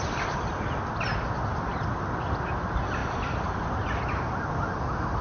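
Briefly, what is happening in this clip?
Steady outdoor background noise with faint, short bird calls scattered through it; no deer calls.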